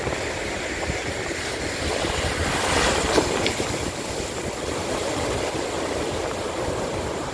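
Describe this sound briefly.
Rough sea surf breaking and washing in over shoreline boulders, with wind buffeting the microphone.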